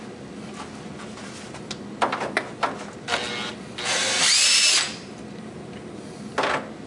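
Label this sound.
electric drill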